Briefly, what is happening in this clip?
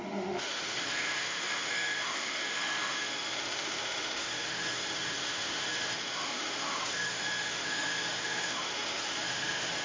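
A bandsaw cutting a wooden handle blank.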